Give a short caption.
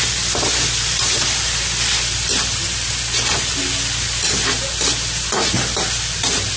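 Chicken pieces sizzling in hot oil in a metal wok, stirred with a metal spatula that scrapes and clinks against the pan again and again.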